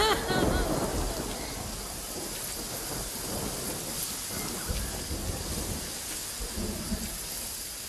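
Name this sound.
rain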